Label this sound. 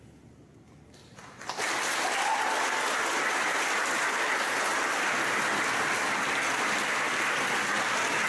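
audience applause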